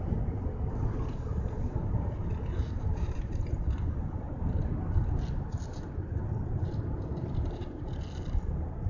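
Steady road and engine noise of a car driving along a road, heard from inside the cabin: a constant low rumble with no clear change in speed.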